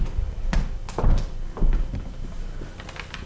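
Handling noise on a laptop's own microphone as the laptop is moved and set down: several sharp knocks and bumps over a low rumble.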